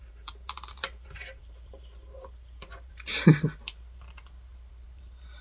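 Small plastic clicks of an action figure being handled as its head is pulled off and swapped, with a quick run of clicks about half a second in and scattered single clicks after. A louder brief sound comes a little past halfway.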